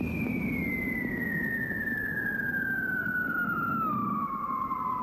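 Rocket launch footage: engine roar with a single whistle falling steadily in pitch for about five seconds. Near the end the whistle cuts off and a heavier rumble takes over as the rocket crashes and explodes.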